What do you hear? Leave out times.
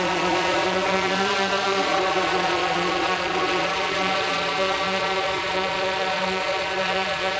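Tarot X8 octocopter's eight electric motors spinning DJI 1552 propellers, a steady many-toned whine and hum while it flies.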